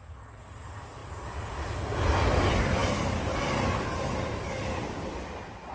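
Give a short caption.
CrossCountry diesel passenger train passing close by at speed without stopping.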